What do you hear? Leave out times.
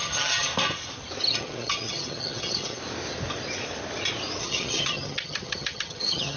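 Coconut palm fronds rustling and shaking, with many sharp snaps and knocks as a climber picks coconuts in the crown. The loudest rustling comes in a few separate spells.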